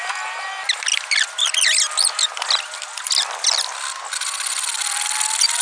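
Hand saw cutting through a wooden batten, rasping back-and-forth strokes that grow louder in the second half.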